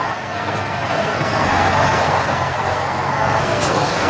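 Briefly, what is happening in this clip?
A MAN 19.361 lorry's underfloor diesel engine runs as the truck drives past close by.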